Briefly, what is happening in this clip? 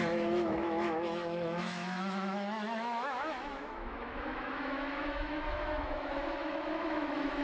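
Sports-prototype race car engines revving hard up a hill climb, rising in pitch and dropping back at quick gear changes.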